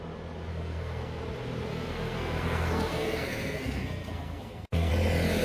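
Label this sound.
scooter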